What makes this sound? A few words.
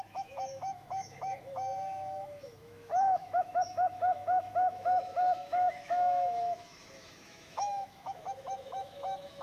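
zebra dove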